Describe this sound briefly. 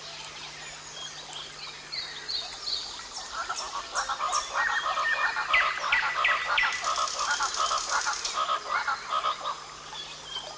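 Rainforest ambience of frogs and birds calling: repeated short pulsed calls alternate with high whistles and gliding notes.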